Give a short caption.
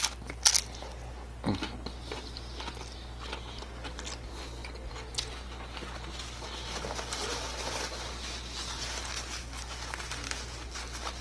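Close-up crunching of a hard-shell taco being bitten and chewed.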